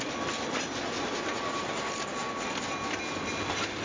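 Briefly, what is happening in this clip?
Diesel freight locomotives passing close by: a steady engine drone under the rumble of wheels, with scattered clicks over the rail joints and thin high ringing tones.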